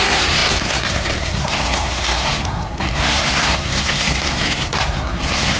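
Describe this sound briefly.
Thin plastic wrapping and a plastic bag crinkling and rustling as they are handled.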